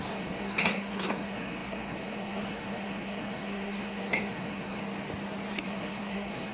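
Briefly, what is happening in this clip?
Stainless-steel mesh strainer knocking against the rim of a steel pot as boiled rice is tipped in: several scattered sharp metal knocks.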